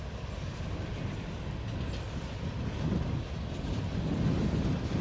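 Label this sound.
freight train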